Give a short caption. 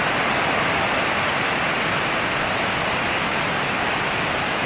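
Fast mountain stream rushing steadily over rocky ledges near a waterfall: a constant, even rush of water.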